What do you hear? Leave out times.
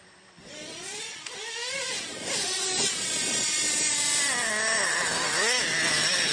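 Radio-controlled cars driving hard, their motors rising and falling in pitch with each burst of throttle.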